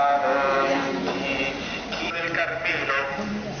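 Voices of a procession crowd chanting a prayer litany in unison in Italian, with the response "prega per noi" (pray for us) near the end.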